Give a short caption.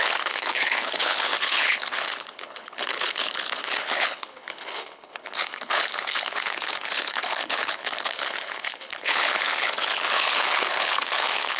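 Clear plastic bags of toy building bricks crinkling as they are handled and emptied, in several long bouts with short pauses between.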